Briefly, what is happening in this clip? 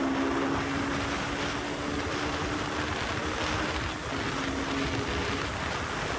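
KTM RC single-cylinder engine running at a steady cruise, with heavy wind rush over the microphone.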